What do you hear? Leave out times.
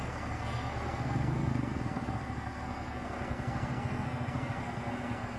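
JCB crawler excavator's diesel engine running steadily while the machine works its boom and swings.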